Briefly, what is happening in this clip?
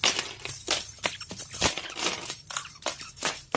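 Rapid clinking and rattling of small hard objects knocked about on a hard floor by a pet caique, in quick irregular clusters.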